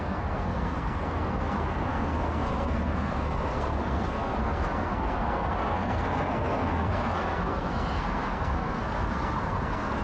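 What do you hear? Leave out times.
Steady traffic on a busy multi-lane city avenue.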